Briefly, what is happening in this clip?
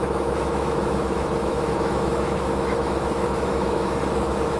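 A small high-speed power tool motor runs steadily with an even whine, with rubbing and rasping over it as it works against a surface.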